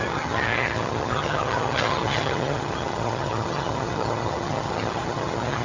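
Outdoor ballpark ambience: a steady background hiss with a few short calls, and two sharp knocks close together about two seconds in.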